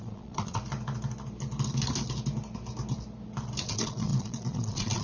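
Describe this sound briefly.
Typing on a computer keyboard.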